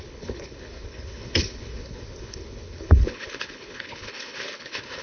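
A single sharp, heavy thump about three seconds in, much louder than anything else, with a lighter click about one and a half seconds in, over a faint steady outdoor background.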